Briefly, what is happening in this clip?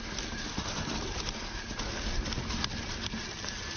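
Specialized Enduro mountain bike descending a dirt trail.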